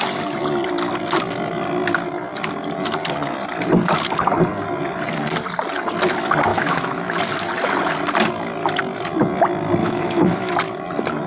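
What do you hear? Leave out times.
Small wooden outrigger boat rocking at sea: water sloshing against the hull with scattered knocks and taps from the boat and fishing gear, over a steady low hum.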